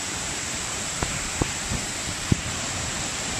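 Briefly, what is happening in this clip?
Waterfall: a steady rush of water falling over a wide rock lip and splashing onto boulders below.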